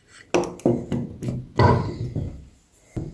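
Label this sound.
hammer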